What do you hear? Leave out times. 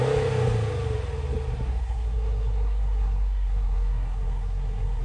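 Subaru WRX STI Type RA's turbocharged 2.5-litre boxer four on its factory exhaust, heard from behind.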